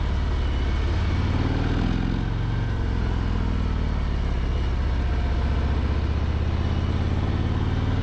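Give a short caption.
Harley-Davidson Road King Special's V-twin engine running, its note rising and falling a few times with the throttle.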